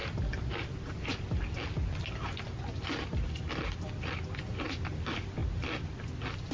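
Someone chewing crunchy Doritos tortilla chips, with irregular crisp crunches two or three times a second.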